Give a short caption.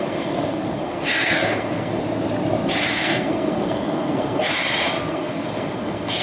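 A woman's sharp, forceful exhales, one with each abdominal crunch as she curls up.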